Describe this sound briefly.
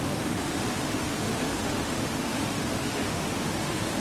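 Waterfall pouring over rocks close by, a loud, steady rush of water.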